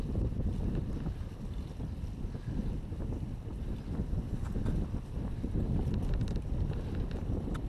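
Wind buffeting a tablet's microphone while moving along a street, a steady low rumble that flutters in level.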